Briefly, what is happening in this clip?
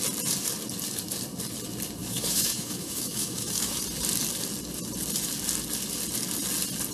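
Clear plastic bag crinkling and crackling steadily as a soap mixture is squeezed and mixed inside it by hand.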